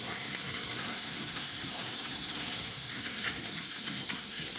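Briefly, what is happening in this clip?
HO scale Tyco EMD SD24 model diesel locomotive running on its track: the small electric motor gives a steady high whine over a hissing rattle of wheels and gears.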